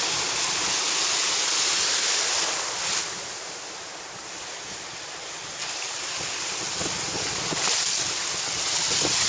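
Small surf breaking and washing up the beach, with wind gusting on the microphone. The wash eases about three and a half seconds in and builds again later with a few sharper gusts.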